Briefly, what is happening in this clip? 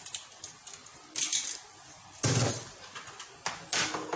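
Eggs being cracked one after another on the rim of a ceramic bowl.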